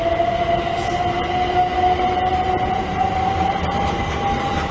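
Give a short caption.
Electric multiple-unit passenger train gathering speed through the station, its traction motors whining and rising steadily in pitch. A steady high tone runs over the motor sound, and the train grows slowly louder.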